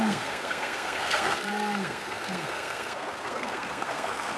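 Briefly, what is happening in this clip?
Shallow stream running steadily over rocks, a continuous rush of water.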